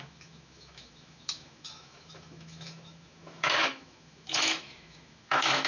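Metal parts of a flatbed knitting machine being handled: a few light ticks, then three short, loud metallic clacks about a second apart near the end.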